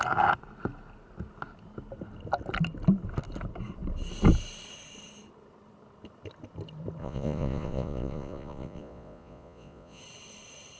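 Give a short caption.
A scuba diver breathing through a regulator, heard underwater: a short hiss on each inhale alternates with a low rumble of exhaust bubbles on each exhale, about four breaths in all.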